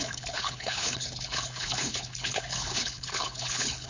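Water splashing and trickling over a gold pan as muddy water is scooped by hand from a bucket and poured across it, in quick irregular splashes. A small engine runs steadily underneath as a low hum.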